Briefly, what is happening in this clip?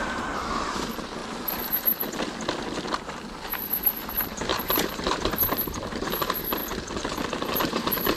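Cube Stereo Hybrid 140 TM electric mountain bike ridden over a rough dirt and stone singletrack: steady tyre noise on the dirt, with frequent knocks and rattles from the bike as it goes over bumps and rocks.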